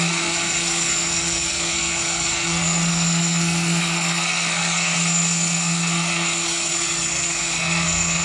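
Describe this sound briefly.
Angle grinder cutting a ceramic wall tile, its motor running with a steady whine.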